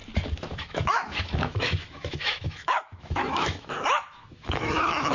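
A small dog barking over and over in short, high barks, with a brief pause about three seconds in.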